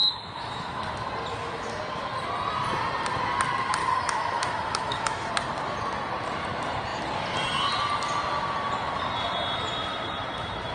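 Volleyball play on a hard indoor court: a sharp, loud ball smack just after the start, then a series of short ball hits and bounces a few seconds later, over the steady din of a large echoing hall.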